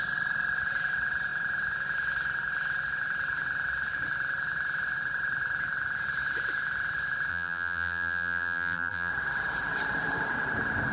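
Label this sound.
airbrush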